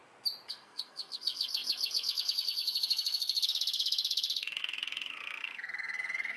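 Domestic canary singing: repeated high chirps that speed up into a fast rolling trill, followed by lower buzzy trills and a few clear whistled notes near the end.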